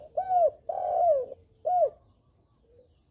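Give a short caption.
Spotted dove cooing.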